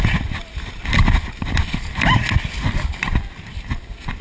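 Footsteps of several runners on a leaf-covered dirt trail, passing close by as quick, irregular footfalls.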